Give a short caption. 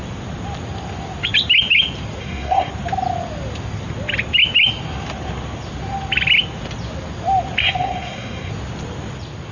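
Caged decoy bulbul singing.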